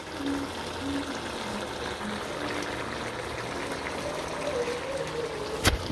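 Food simmering and sizzling in a cast-iron pot: a steady crackly hiss. A single sharp click about five and a half seconds in.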